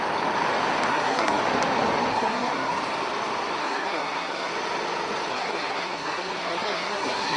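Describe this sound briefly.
Town street traffic.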